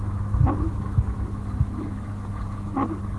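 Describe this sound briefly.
Steady low hum and bubbling of the tank's air pump.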